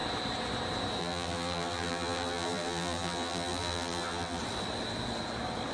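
Dog food extrusion machine running: a steady, dense mechanical drone with a constant high-pitched whine over it.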